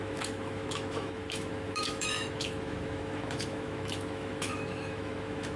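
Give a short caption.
Eating rice by hand from a plastic plate: scattered light clicks and taps of fingers scraping the plate, with chewing. A steady low hum runs underneath.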